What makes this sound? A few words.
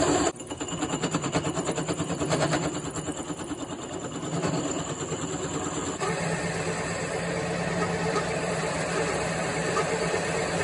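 drill press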